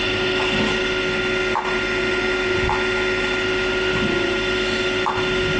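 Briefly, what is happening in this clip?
A knife cutting boiled potatoes in a plate, with three short clicks of the blade against the plate.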